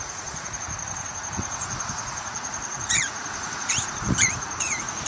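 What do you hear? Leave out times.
Steady high insect trill, cricket-like.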